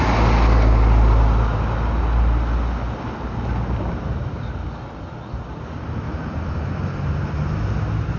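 A vehicle passing close by, loudest about half a second in and fading away over the next two seconds, leaving a steady low rumble.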